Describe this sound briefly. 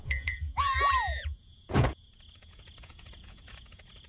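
A string of animal calls.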